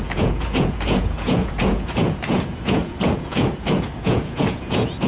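Austerity 0-6-0 saddle-tank steam locomotive working hard under the load of a heavy coal train, its exhaust beating sharply at about three beats a second with steam hiss. A low rumble underneath dies away about two seconds in.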